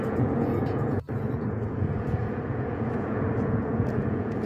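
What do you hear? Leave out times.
Steady vehicle drone.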